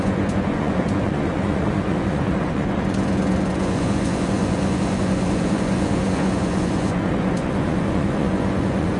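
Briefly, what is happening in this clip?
20W fiber laser engraver running while it marks a stainless steel knob: a steady machine hum with a high hiss that comes and goes in stretches.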